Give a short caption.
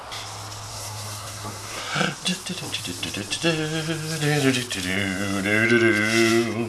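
Soft rubbing hiss of a gloved hand working paste wax into a cast-iron table saw top.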